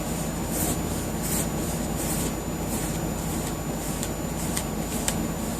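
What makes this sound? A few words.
paintbrush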